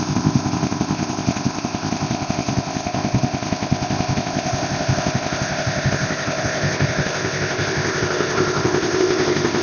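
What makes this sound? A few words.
tractor engine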